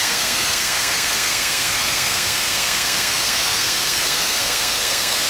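Two cordless impact drivers, a Ridgid Octane and a Hitachi/Metabo Triple Hammer, both hammering at once on mode three as they drive half-inch lag screws into a 4x4 without pilot holes. Their rapid impacts run together into one loud, steady din.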